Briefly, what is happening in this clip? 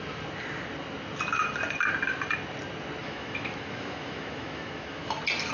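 Rose milk being poured into glass tumblers over ice cubes, in several short bouts of splashing, with clinks of ice and the plastic ladle against glass.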